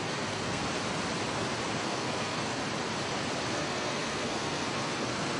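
Steady rush of white water tumbling over rocks in a mountain canyon stream, an even hiss with no breaks.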